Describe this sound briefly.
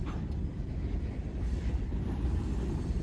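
Wheeling & Lake Erie freight train passing, wheel flanges squealing in several high, shifting tones over a steady low rumble of wheels on rail.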